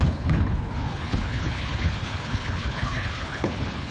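Aerial fireworks shells bursting overhead: a loud bang just after the start, then three more spaced out over the next few seconds.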